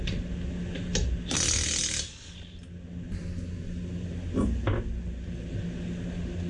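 A car's front wheel being taken off its hub: a few clinks and knocks of the lug nuts and tools, a short harsh burst of noise about a second in, and knocks as the wheel comes off around four seconds in, over a steady low hum.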